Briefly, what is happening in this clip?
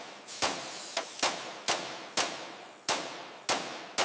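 Hammer blows on metal rivets.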